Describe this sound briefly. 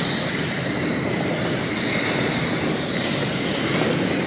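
A large colony of cave bats making a dense, steady rush of wing flutter and squeaking.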